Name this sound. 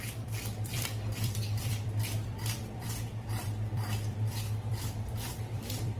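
fish scaling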